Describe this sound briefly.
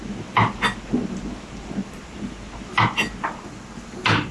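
Kitchen knife slicing green chillies on a cutting board: single sharp taps of the blade on the board at uneven intervals, sometimes two or three close together.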